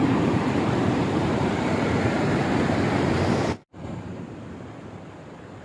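Fast-flowing river water rushing steadily and loudly. About three and a half seconds in there is an abrupt cut, and a much quieter steady rushing continues.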